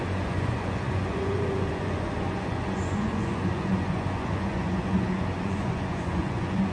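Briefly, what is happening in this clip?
Ex-JR Hokkaido Kiha 183 diesel railcar train pulling away from the platform, its diesel engines giving a steady rumble.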